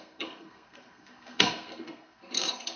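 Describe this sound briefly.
Ratchet wrench clicking as it drives the bolts back into a furnace blower motor's housing.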